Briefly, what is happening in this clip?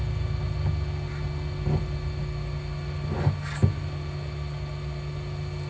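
A steady machine hum runs throughout, with a few light clicks and taps as the laptop's display panel is handled and pried apart.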